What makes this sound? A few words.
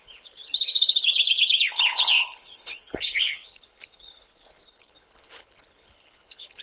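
birds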